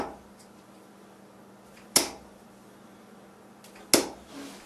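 Three 26-gram straight-barrelled steel-tip darts striking a bristle dartboard one after another, each a sharp thud, about two seconds apart.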